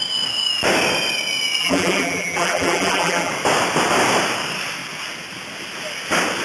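Hissing street rockets (coets) spraying sparks, with a falling whistle over the first two seconds and several sharp cracks scattered through.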